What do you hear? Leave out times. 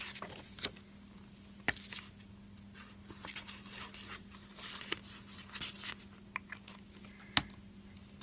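Paper rustling and scraping as hands press and smooth a photo print down onto a painted journal page.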